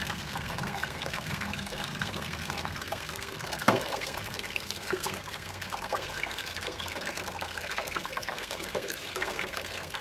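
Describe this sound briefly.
Tap water pouring steadily into a metal basin as it fills.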